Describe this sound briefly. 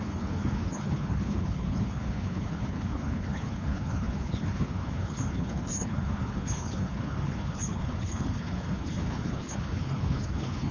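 Smooth-coated otters chirping.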